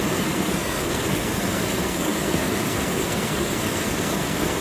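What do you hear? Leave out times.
Steady rushing noise of a large waterfall, even and unbroken throughout.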